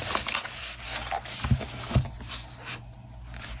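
Cardboard tarot deck box handled and set down on an open workbook: a few light taps and knocks, the sharpest about half a second in, then two duller thumps around two seconds in.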